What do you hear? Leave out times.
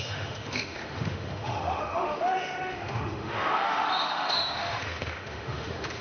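Indoor handball play: the ball bouncing and being struck on the court in a series of thuds, with voices shouting.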